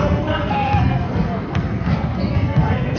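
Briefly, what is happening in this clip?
Basketball being dribbled on a hardwood gym floor, with spectators' and players' voices throughout.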